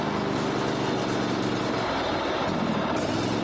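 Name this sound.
lawn mower engine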